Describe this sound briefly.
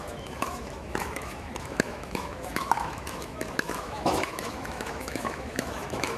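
Pickleball paddles striking the hollow plastic ball during rallies.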